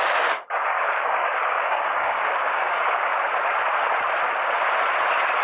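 Steady rushing of a shallow river running over stones. It starts just under half a second in, after a brief dropout cuts off a brighter steady hiss.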